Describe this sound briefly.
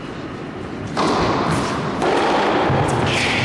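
Tennis ball being struck by rackets and bouncing on an indoor hard court during a serve and rally, the hits sharp and echoing in the hall.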